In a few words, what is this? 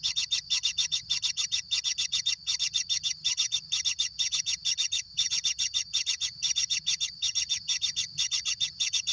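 bird chicks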